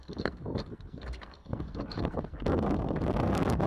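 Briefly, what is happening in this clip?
Mountain bike riding down a rough trail: the rumble and rattle of the bike over stony ground, with many sharp knocks and wind on the action-camera microphone.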